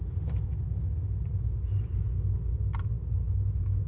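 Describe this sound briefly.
Scattered small clicks and taps of 3D-printed plastic parts being handled and pressed together.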